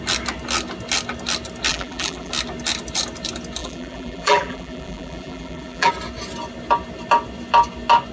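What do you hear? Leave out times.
Ratchet wrench clicking in quick, even strokes as a lock nut is worked off a bolt.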